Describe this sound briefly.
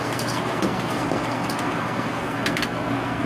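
Squash wedges tossed by gloved hands in a stainless steel bowl, with scattered light clicks and scrapes against the metal, over a steady commercial-kitchen hum.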